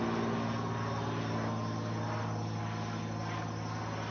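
Cessna 182's piston engine and propeller droning overhead, a steady low hum that slowly fades as the plane flies away.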